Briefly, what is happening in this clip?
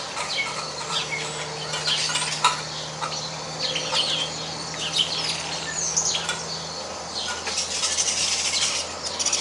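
Hens clucking and giving short chirps as they feed, with many quick sharp taps of beaks pecking at food on concrete.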